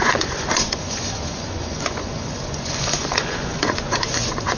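Small sharp clicks and knocks as a Neutrik twist-lock plug is pushed into its panel socket on an aluminium case. The sharpest click comes about three-quarters of a second in, with a few lighter ones near the end.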